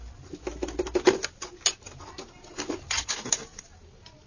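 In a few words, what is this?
circuit board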